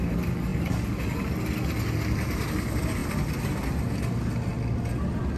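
Steady rolling noise of small shopping-cart wheels on a tiled supermarket floor.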